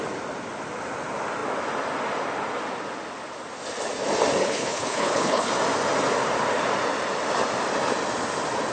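Ocean surf breaking on a pebble beach: a steady wash that eases off for a moment, then a large wave crashes just before halfway and the louder rush of foam carries on.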